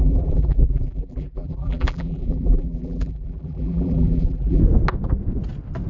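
Strong gusty wind buffeting the microphone, a heavy rumble, with a few sharp clicks and knocks of kite gear being handled in the back of a van and a brief voice sound about two seconds in.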